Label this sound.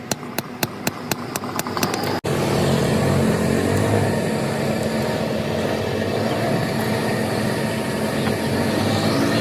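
hammer on anvil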